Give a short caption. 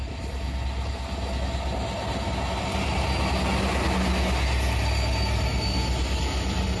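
Passenger train running on the rails.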